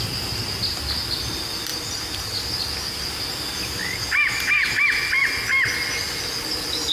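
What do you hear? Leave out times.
Birds calling in short runs of quick, sharp notes, several times over, above a steady high-pitched whine.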